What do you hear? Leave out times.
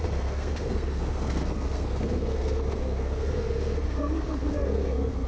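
Off-road motorcycle engine running at steady low revs while riding down a loose gravel track, a wavering engine tone that drops out and returns, over a constant low rumble of wind buffeting the helmet camera.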